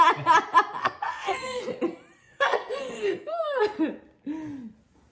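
A woman laughing in quick bursts, the laughs falling in pitch and dying away about four and a half seconds in.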